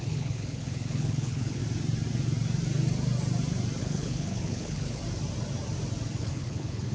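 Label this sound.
vehicle engine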